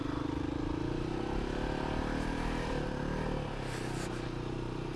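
Kawasaki KLR250's single-cylinder four-stroke engine running under way, its revs rising and falling through the middle as the throttle changes, then settling to a steady note.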